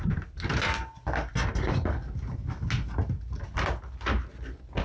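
A folded paper mini poster being unfolded and handled by hand: a quick run of irregular paper rustles and crackles.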